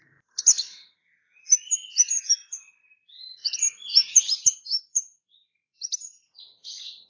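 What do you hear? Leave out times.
Orange-headed thrush (kemade) calling loudly: quick runs of short, sharp, high "cit" chirps that drop in pitch, mixed with bursts of twittering, with brief pauses between the runs.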